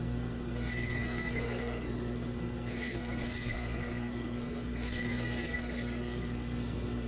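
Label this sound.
altar bell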